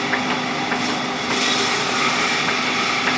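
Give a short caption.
Large sawmill band saw running and cutting through a mahogany log, a loud steady saw noise.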